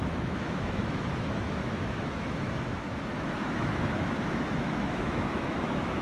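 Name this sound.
ocean waves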